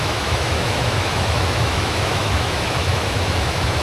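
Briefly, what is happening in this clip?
Steady rushing of a stream running beside the trail, an even hiss with a low rumble underneath.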